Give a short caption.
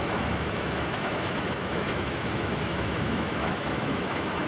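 Heavy rain pouring down in a thunderstorm.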